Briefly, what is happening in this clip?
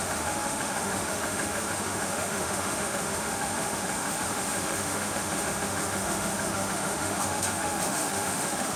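A 1999 VW Transporter's 2.5-litre petrol engine idling steadily with its 01P automatic transmission in park, kept running so the transmission fluid level can be checked warm.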